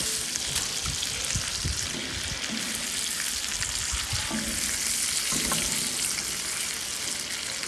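Grey mullet sizzling in oil and butter in an aluminium fish barbecue pan over hot briquettes: a steady frying hiss, with occasional faint knocks as a spatula works under the fish to turn it.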